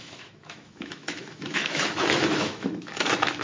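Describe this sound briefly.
Gift wrapping paper being torn off a cardboard box by hand.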